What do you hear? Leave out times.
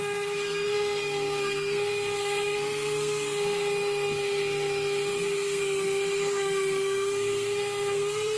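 Electric random orbital sander running steadily while sanding the face of a wooden chopping board, its motor giving a steady whine over the rasp of the sanding disc on the wood.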